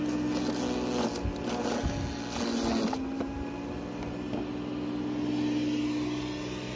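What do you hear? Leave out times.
Sun Joe electric mulcher running with a steady motor whine. Its pitch sags briefly several times as compost material is pushed down the chute with the plunger and loads the cutter.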